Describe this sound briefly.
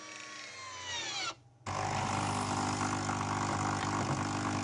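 Nescafé Dolce Gusto Drop capsule coffee machine's vibration pump running as it brews, pushing coffee out into the mug.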